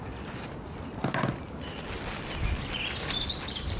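A single sharp knock about a second in, a mobile phone set down on a wooden table, then faint bird chirping near the end.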